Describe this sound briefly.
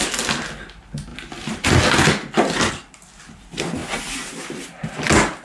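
A large cardboard shipping box being handled: scattered rustling and scraping.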